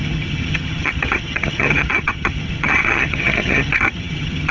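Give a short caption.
Road bicycle being ridden at speed on a paved path: a steady low rumble of tyres and wind.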